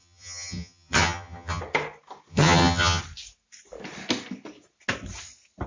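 Interior doors being shut and handled: a series of knocks and thuds, the loudest a heavy thud about two and a half seconds in, with smaller knocks after it.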